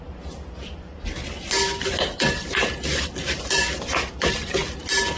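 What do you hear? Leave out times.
Wooden spoon clacking against a glass mixing bowl as cut cucumber and apple pieces are tossed with chili powder.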